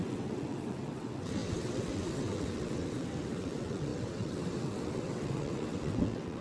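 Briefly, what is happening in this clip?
Rough Black Sea surf breaking and washing up a sandy beach in a small storm, a continuous rushing wash that swells and ebbs with each wave.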